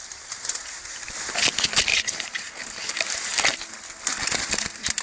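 Leaves, twigs and branches rustling, snapping and scraping against a rifle and its mounted camera as it is pushed through dense brush: a thick run of crackles that grows louder about one and a half seconds in.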